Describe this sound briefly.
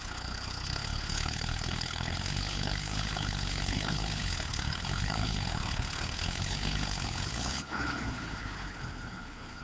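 Diesel tractor engines (Swaraj 744 and Mahindra 555) running, working in the mud.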